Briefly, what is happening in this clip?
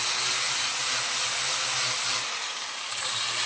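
Porter-Cable angle grinder with an abrasive disc grinding rust off a metal mower deck, in long passes with short breaks; its pitch sags and recovers as the disc is pressed on and eased off.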